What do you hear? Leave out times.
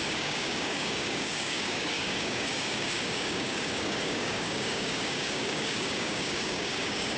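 New York City Subway train of R160 cars running past the platform: a loud, steady rumble of steel wheels on the rails.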